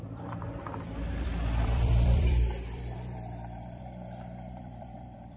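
A minibus drives close past, its engine and tyre noise building to a peak about two and a half seconds in and then falling away sharply. Under it, the drilling rig's engine hums steadily.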